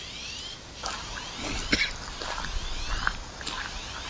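A short, high, rising squeak repeated about once a second, with scattered clicks and knocks.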